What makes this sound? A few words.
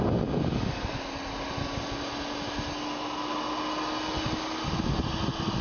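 computer fan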